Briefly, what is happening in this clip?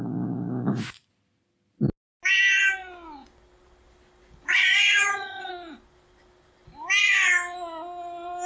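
Recorded domestic cat meows from a cat-sound app, played one clip after another.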